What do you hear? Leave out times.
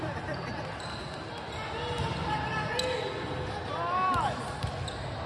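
Volleyballs bouncing on a hardwood gym floor, with the voices of players and spectators echoing in a large hall.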